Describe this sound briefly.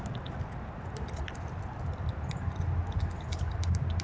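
Black squirrels cracking and chewing seeds close to the microphone: an irregular run of sharp little clicks over a low rumble.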